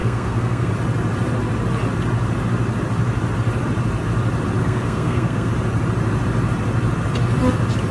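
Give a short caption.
Steady buzzing of a dense cloud of honey bees flying around an opened hive, over a low, even hum.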